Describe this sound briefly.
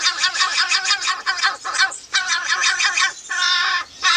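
A crow squawking harshly again and again in a rapid string of short, raspy calls, with a few brief pauses, as a finger prods at it.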